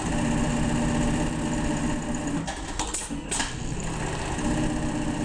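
Juki AMS-223C computer-controlled pattern sewing machine stitching at speed in its automatic cycle, in two runs of a couple of seconds each. Between them, about two and a half seconds in, comes a brief pause with a few sharp clicks before the stitching starts again.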